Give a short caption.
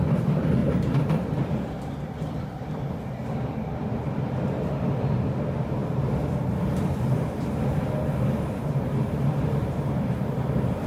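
Kawasaki C751B metro train heard from inside the carriage while running.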